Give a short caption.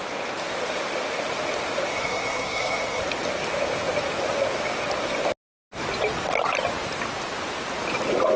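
Underwater sound of scuba diving: a steady bubbling hiss, broken a few times by short bursts of regulator breathing and exhaust bubbles.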